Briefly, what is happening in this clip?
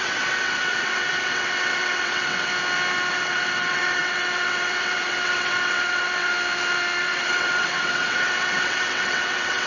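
Radio-controlled plane's motor and propeller heard from a camera on board, running as a steady whine with a stack of overtones.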